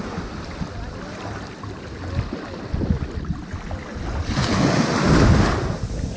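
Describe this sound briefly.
Sea surf washing onto a shore, with a low wind rumble on the microphone.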